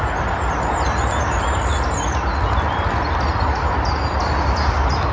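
Outdoor ambience: a steady wind rumble on the microphone, with small birds chirping high and repeatedly in the background.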